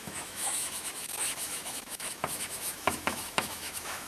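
Chalk writing on a chalkboard: faint scratching strokes, then several sharp taps as the chalk strikes the board in the second half.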